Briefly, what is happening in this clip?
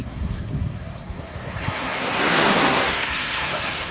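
Outdoor beach ambience: wind rumbling on the phone's microphone over the soft wash of small waves at the shoreline.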